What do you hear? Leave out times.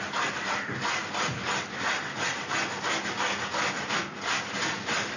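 Bottle gourd (dudhi) being grated with its skin on against a handheld steel grater.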